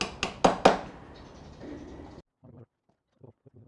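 Rapid hammer blows, about four a second, on a thick aluminum angle bracket fitted over a hardwood workbench leg. They stop about a second in, leaving only faint small knocks.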